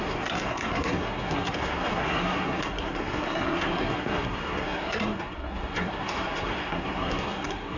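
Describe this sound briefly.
Hailstones striking window glass during a heavy storm: irregular sharp knocks over a steady hiss of rain and wind.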